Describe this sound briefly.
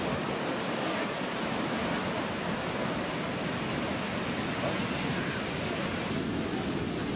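Heavy surf breaking on a sandy beach in a steady, unbroken rush, the sea still rough after an overnight storm.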